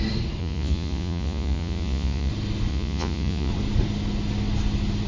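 An engine running steadily with a low rumble; a steady hum sets in about half a second in and holds.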